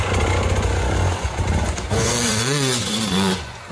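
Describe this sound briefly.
Off-road enduro motorcycle engines revving hard and unevenly under load as the bikes claw up a steep slope.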